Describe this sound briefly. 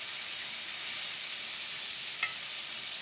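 Whole tomatoes sizzling steadily in hot oil in a frying pan, with a few sharp clicks of a slotted spatula against the pan as they are turned.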